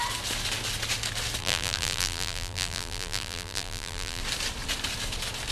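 Irregular crackling and rustling, many small clicks over a low steady rumble.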